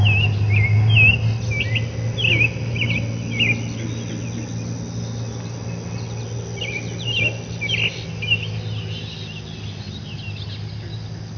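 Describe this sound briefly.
Outdoor morning ambience.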